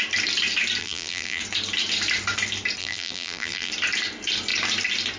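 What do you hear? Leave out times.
Mustard seeds spluttering in hot oil in a metal pan.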